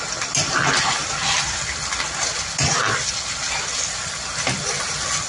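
Marinated chicken pieces sizzling in hot oil and ghee in a wok as a metal spoon stirs and turns them, with a few sharp clicks of the spoon against the pan.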